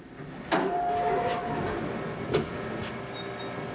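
A vending machine being shaken by hand to free a stuck snack: a sudden burst of rattling and rumbling under a second in, with a sharp knock about two and a half seconds in.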